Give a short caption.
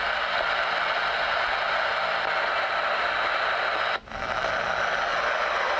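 Ranger RCI-69FFC4 10-meter transceiver's speaker receiving single-sideband voice signals while the frequency is tuned.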